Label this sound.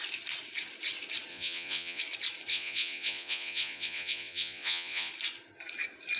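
spoon stirring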